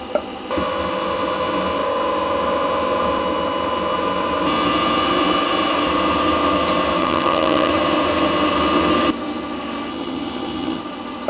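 Milling machine spindle running steadily while a twist drill cuts into a metal plate, throwing long curls of swarf. The cutting noise swells about half a second in, shifts slightly higher in pitch about halfway through, and falls back to the plain running hum near the end, with a couple of light clicks.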